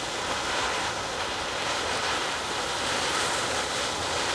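Homemade potassium nitrate and sugar smoke bomb, set in paraffin wax, burning with a steady hiss.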